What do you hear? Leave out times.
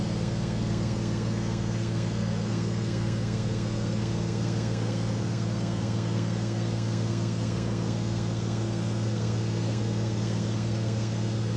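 A single-engine floatplane's piston engine and propeller running, heard from inside the cockpit.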